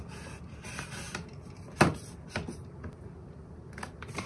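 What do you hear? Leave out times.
Scattered plastic-and-metal clicks and knocks from a foldable fan's telescopic stand being pulled out and handled.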